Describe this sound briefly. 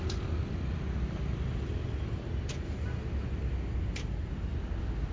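Steady rumble of city road traffic, cars and buses passing, with four short sharp clicks spread through it.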